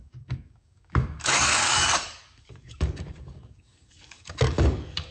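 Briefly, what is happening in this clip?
A HART cordless power tool's motor run in short trigger pulls.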